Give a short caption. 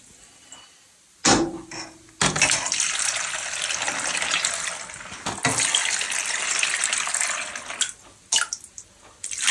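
Pickling brine poured from a ladle and from a pot into glass jars of vegetables, the liquid splashing and trickling in several short stretches separated by abrupt breaks.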